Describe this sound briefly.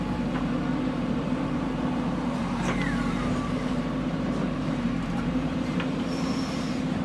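JCB 3DX backhoe loader's diesel engine running steadily while it works its backhoe to load soil into a dump truck, with a few sharp metallic knocks.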